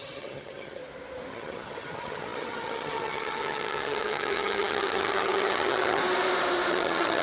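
Moscow Metro 81-717/714.6 train with its traction drive whining, the whine falling steadily in pitch over the rush of the wheels, growing louder throughout.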